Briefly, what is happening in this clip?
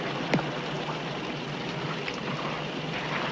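Steady rushing noise of wind and sea on a boat's deck, with scattered knocks and clatter as scuba tanks and diving gear are handled.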